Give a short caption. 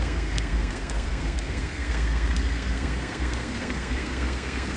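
Rain falling on a wet city street: a steady hiss with many small drop ticks, over a low rumble.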